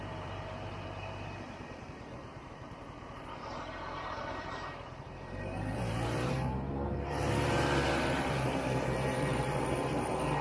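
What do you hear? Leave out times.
1967 Ski-Doo Olympique 250's two-stroke engine running as the vintage snowmobile rides along.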